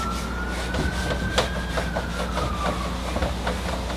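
A faint distant siren: one slow wail that rises in pitch and then falls away, under short clicks and strokes of a marker on a whiteboard.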